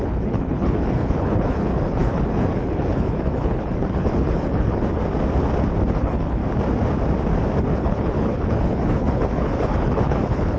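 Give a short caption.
Steady wind roar over a helmet-mounted camera at road speed, with the Yamaha XT660X's single-cylinder engine running underneath at an even cruise.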